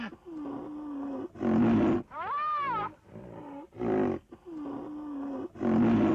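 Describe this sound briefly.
Rhinoceros calls repeated over and over.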